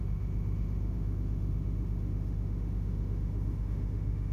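Steady low rumble and hum of a ship's engines and machinery, with no change.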